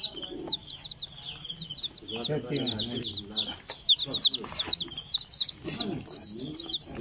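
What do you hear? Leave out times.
Small birds chirping continuously in quick, high, short notes, several overlapping, with faint voices underneath now and then.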